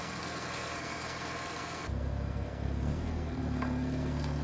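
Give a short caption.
1999 Saturn SL2's twin-cam 1.9-litre four-cylinder running just after starting, with a scraping, grinding noise from the engine that the owner finds concerning.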